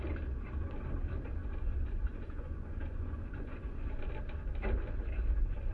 contact mis on a fragment of metallic fence...windless day...
Utena, Lithuania, 15 December 2018